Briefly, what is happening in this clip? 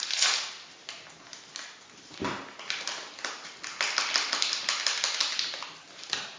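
Quick light clicks, taps and rustles of hand work with a paper sachet of baking powder and a spoon working it into a bowl of flour.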